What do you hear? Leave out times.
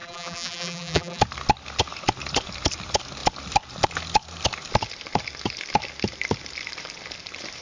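Quail frying in hot oil in a wok, with a loud, dense, steady sizzle.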